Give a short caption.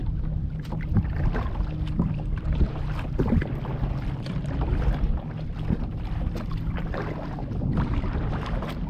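Water sloshing and splashing around a kayak, with scattered knocks and a few louder splashes, over a steady low rumble of wind on the microphone.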